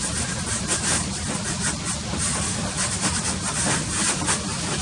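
Soft pastel stick scratching faintly on black pastel paper in many short, irregular strokes as small highlights are laid in, over a low steady hum.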